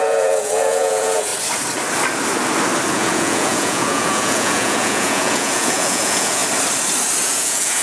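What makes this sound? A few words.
steam locomotive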